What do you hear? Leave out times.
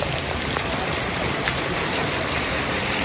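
Steady heavy rain falling on wet pavement and puddles, an even hiss of spattering drops.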